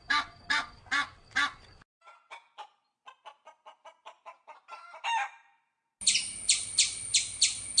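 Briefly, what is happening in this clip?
Poultry calls.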